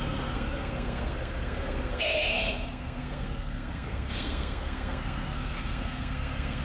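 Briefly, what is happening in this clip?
Diesel engine of a six-wheel army cargo truck running at low speed as it creeps onto a trailer deck.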